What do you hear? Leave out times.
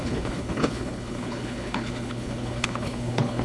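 A steady low hum.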